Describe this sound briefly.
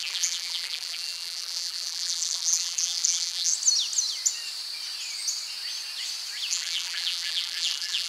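Outdoor nature ambience: many birds chirping and singing in quick trills of repeated notes over a steady high-pitched insect drone.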